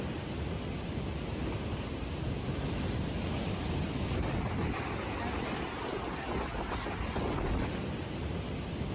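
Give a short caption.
Heavy storm surf breaking on rocks and against pier pilings, with wind buffeting the microphone: a steady rushing noise with a few louder wave hits.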